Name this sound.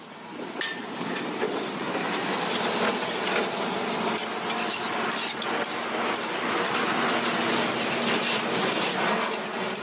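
knife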